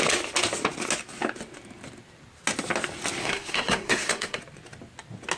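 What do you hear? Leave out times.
Paper instruction leaflets and a small cardboard box being handled.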